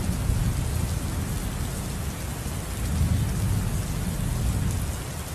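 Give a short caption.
Steady rain with thunder.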